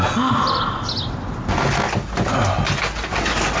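A woman's voice trails off with a short falling 'oh' in the first half-second. From about one and a half seconds in come scattered knocks, bumps and rustles of two men gripping and shifting a tall potted cactus on a staircase, with faint voices behind.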